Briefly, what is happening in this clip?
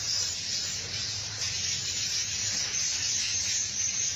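Chorus of edible-nest swiftlets twittering.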